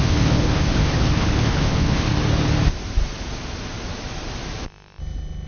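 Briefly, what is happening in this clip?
Loud, even hiss of static from a blank stretch of analogue videotape between recordings.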